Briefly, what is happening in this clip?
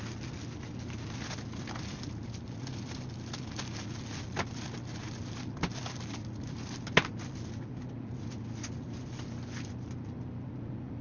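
A steady low hum of room noise.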